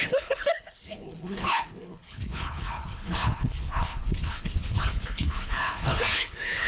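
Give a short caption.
Dogs playing with a large ball: short barks, yips and whines among repeated knocks and scuffs of the ball and paws on paving slabs.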